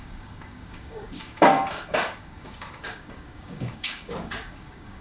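A few short, sharp knocks and clatters: the loudest about one and a half seconds in, quickly followed by two more, then a smaller cluster a couple of seconds later.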